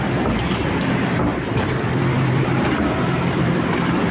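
Steady hum and rushing noise of a Lane Xang electric passenger train standing at the platform, with a few short clicks and taps.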